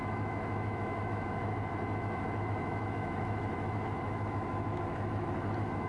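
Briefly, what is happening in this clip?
South Shore Freight diesel-electric locomotive engine idling, a steady low throb with a constant whine over it.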